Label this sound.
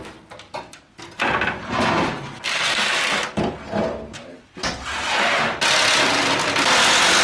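drill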